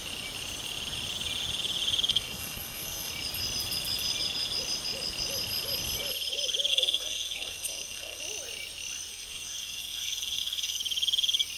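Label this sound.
cricket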